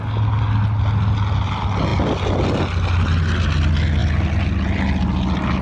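Grumman TBM Avenger's Wright R-2600 twin-row radial engine droning in a low fly-by, the propeller plane loudest about three and a half seconds in, its pitch dropping as it passes, then fading as it climbs away.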